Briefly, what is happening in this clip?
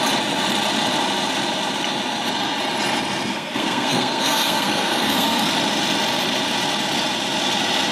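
Handheld gas torch burning with a steady hissing flame, held on a turbocharger's aluminium compressor wheel to heat it.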